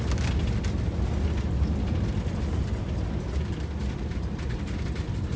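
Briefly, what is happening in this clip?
Detroit Diesel 8V92TA two-stroke turbocharged V8, with four new pistons and liners, running steadily under way, heard from inside the bus's cab.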